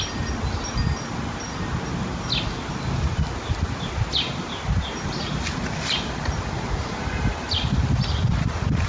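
Outdoor garden ambience: small birds chirping in the background, short high falling chirps every second or two, over an uneven low rumble on the microphone.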